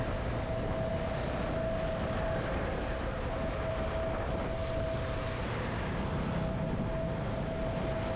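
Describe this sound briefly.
CFMoto 250NK single-cylinder motorcycle being ridden at a steady speed: a steady engine note under heavy wind and road noise.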